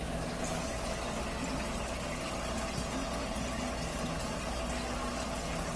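Aquarium filter and aeration running: steady bubbling, trickling water over a low, even motor hum.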